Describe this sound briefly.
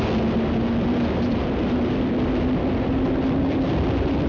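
Underground train running past the platform: a steady loud rumble with a whine that slowly rises in pitch, and faint clicks over it.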